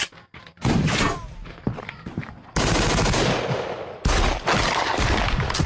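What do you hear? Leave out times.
Gunfire: a few scattered single shots.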